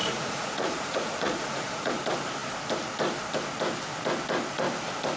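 Pen tip tapping and scraping on an interactive whiteboard as words are written: a string of short, uneven ticks, about two to three a second.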